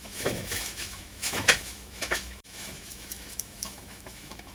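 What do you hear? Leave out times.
Scattered clicks, taps and rustles of handling, with a faint steady hum underneath.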